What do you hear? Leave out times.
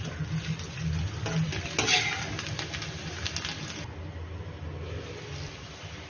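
Pan cooking: ingredients sizzling in hot oil and being stirred, with several sharp clinks of a utensil against the pan.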